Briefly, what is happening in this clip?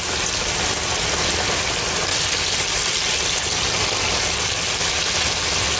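Flour-dredged chicken pieces deep-frying in hot oil in a cast-iron skillet.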